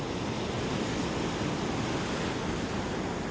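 Ocean surf breaking and washing in steadily around the feet, with wind on the microphone.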